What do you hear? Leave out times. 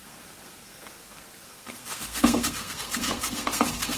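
Paintbrush scrubbing paint onto a stretched canvas in rapid back-and-forth strokes.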